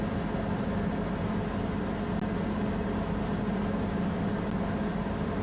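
Steady hum inside a stationary car's cabin: a low, even tone over a faint hiss, with a brief drop-out just after the start.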